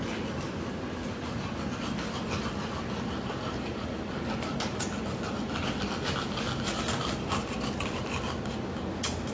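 English bulldog walking on a hardwood floor, its claws clicking in a few sharp ticks, bunched about two-thirds through and again near the end, over a steady rubbing noise.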